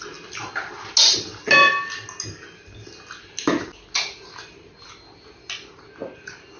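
Close eating noises: wet mouth smacks and sips of soup, with a dish clinking and ringing briefly just under two seconds in, and a few more clicks and smacks after.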